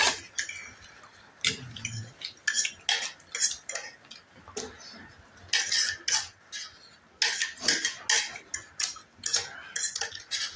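Metal forks clinking and scraping against plates as noodles are eaten, in many sharp, irregular clicks.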